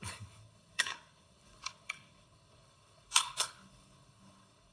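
Kitchen utensils being handled: about six sharp clicks and light knocks, irregularly spaced and mostly in quick pairs, over a faint low hum.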